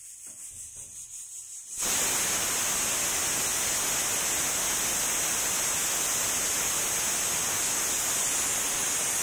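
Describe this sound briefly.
Rasoiya aluminium pressure cooker's weighted valve whistling: a quiet sputtering hiss that pulses rapidly as the weight starts to lift.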